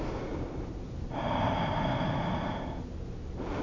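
Slow, deep breathing of a person holding a yoga pose: a faint breath, then a longer, louder breath starting about a second in and lasting a couple of seconds.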